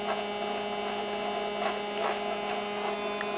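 Steady electrical hum from a running single-magnet Bedini-type pulse motor and its coils: one low, even tone with overtones.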